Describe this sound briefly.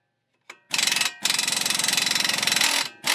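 Pneumatic impact wrench run in two bursts on the 22 mm strut bolt.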